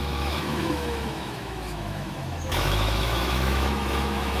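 The diesel engine of a 62 hp ACE tractor runs hard under full load, straining to drag a trolley carrying about 200 quintals of cement bags through mud. It is a steady, deep exhaust note that suddenly turns louder and harsher a little over halfway through. Its exhaust is a tremendous, heavy sound, as if air were let out in the open.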